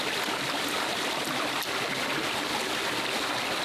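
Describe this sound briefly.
A stream running, a steady rush and trickle of water.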